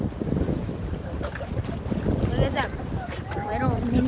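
Wind buffeting the microphone over open water, an uneven low rumble. Faint voices talk in the second half.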